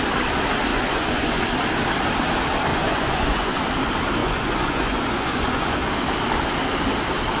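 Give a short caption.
Water splashing down a small rocky cascade in a garden stream.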